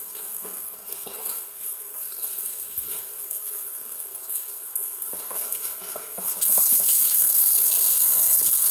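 Kitchen faucet running water onto angel hair pasta in a bowl in a stainless steel sink as the noodles are rinsed. The water gets louder about six and a half seconds in, and there is a short knock near the end.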